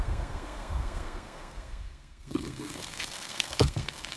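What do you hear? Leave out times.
Wind buffeting the microphone in open air, a rushing noise over a low rumble.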